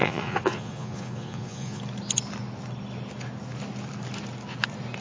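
Gorilla tape being pulled off the roll and wrapped around a spincast reel's foot on a cane pole: a short crackling rip at the start, then scattered small clicks and crinkles of the tape and reel, over a steady low hum.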